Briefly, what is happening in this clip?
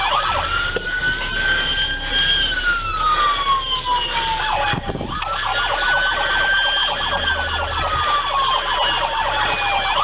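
Police car siren on a slow wail.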